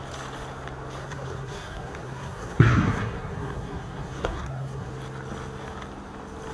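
Steady low engine drone, with footsteps on dry leaf litter and one loud thump about two and a half seconds in.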